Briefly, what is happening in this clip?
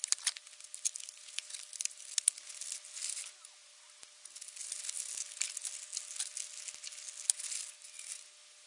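Hands fitting graphics cards into a wooden mining-rig frame: irregular flurries of clicks, taps and rustling, with quiet gaps between them.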